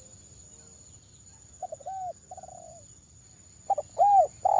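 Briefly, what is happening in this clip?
Spotted dove cooing.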